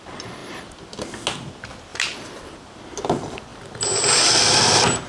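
A few light clicks and taps, then a cordless drill-driver runs for about a second, driving a screw into a brass threaded insert in a plastic kayak hull.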